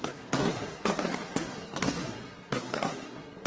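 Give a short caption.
Aerial firework shells bursting in a dense, continuous barrage.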